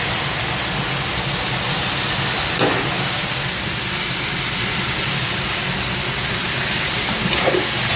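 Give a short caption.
Julienned carrots and meat frying in oil in a large cast-iron kazan, the zirvak stage of plov, sizzling steadily. The sizzle swells in hissing bursts as a metal skimmer stirs and scrapes through them, with a few sharp knocks. A low steady hum runs underneath.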